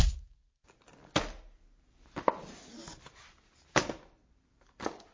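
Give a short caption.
A cat rummaging inside a wrapped cardboard gift box.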